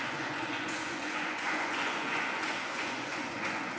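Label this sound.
applause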